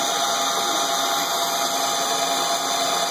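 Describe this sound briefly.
Small electric motor in a Lego winch running steadily, a constant whine as it turns the gears and wheels that haul the funicular car along its string cable.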